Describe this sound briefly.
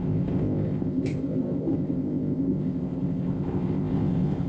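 Passenger train running at speed, heard from inside a coach: a steady low rumble of wheels on the rails, with a few sharp clicks.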